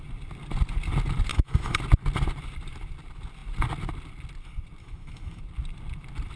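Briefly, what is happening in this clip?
Downhill mountain bike ridden fast over a rough dirt track: a steady low rumble of tyres and wind on the camera, broken by frequent sharp knocks and rattles as the bike goes over bumps.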